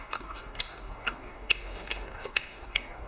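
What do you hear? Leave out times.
Close-miked eating of spicy instant noodles: wet chewing and mouth clicks.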